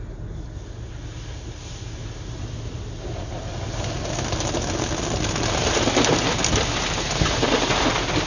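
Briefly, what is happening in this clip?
Heard from inside a pickup cab.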